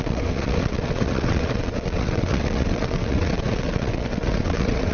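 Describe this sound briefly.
Heavy wind buffeting on a helmet-mounted microphone while riding at road speed, over the steady running of a 2009 Kawasaki KLR 650's single-cylinder engine. The noise is dense and even, with a faint steady tone.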